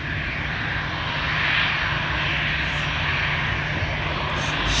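Twin-engine jet airliner's turbofan engines running steadily at a distance as it taxis before takeoff: a continuous jet hiss over a low rumble.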